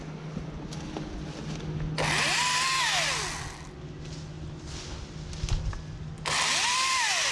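Husqvarna T536LIXP battery chainsaw making two short cuts through leafy branches. Each time the electric motor whines up to speed, holds for about a second while the chain cuts, then winds down.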